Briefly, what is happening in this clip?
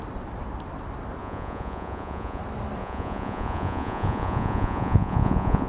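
A car engine running, heard close at its twin exhaust pipes and rising in revs a few times. After a break, a car engine and road noise grow steadily louder as a car approaches.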